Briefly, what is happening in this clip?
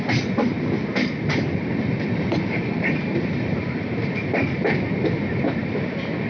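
Express train coaches rolling slowly, the wheels clacking in quick pairs and clusters over a steady running rumble.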